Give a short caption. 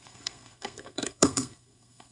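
Small plastic toy figures and a plastic carrying case handled by hand: scattered clicks and knocks.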